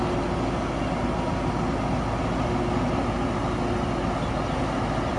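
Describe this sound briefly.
Steady low engine drone of a passing river cruise ship, with a faint constant hum running through it.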